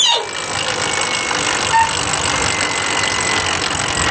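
Sailboat's inboard diesel engine running steadily under a haze of wind and water noise. A short falling squeal at the very start and a brief chirp about two seconds in.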